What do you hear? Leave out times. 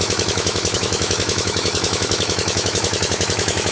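Petter-type diesel engine driving a tubewell pump, running at a steady beat, with water gushing from the pump outlet into a channel.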